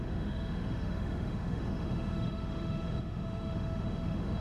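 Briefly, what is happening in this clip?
Airbus EC130 helicopter in flight, heard inside the cabin: a steady, loud rotor and turboshaft engine rumble with a thin steady turbine whine above it.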